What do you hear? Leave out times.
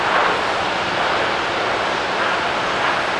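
Jet airliner engine noise from a United Airlines Boeing 787-10 landing and rolling out on the runway.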